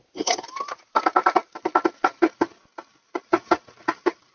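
Domestic sewing machine stitching slowly in two short runs, its needle mechanism clicking about six times a second, with a brief pause in the middle.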